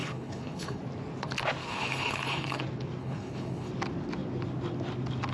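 Steady low hum of an electric trolling motor, with scattered sharp clicks and a short clatter about one and a half seconds in from handling the fishing rod and reel.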